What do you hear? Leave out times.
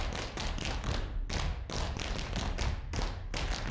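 Dancers' feet stepping, stamping and landing on a stage floor.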